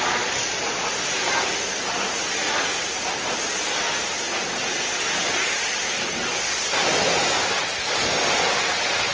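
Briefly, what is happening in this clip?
Pressure-washer lance spraying a jet of water onto a van's bodywork and roof rack: a steady hiss of spray, which shifts in level a couple of times.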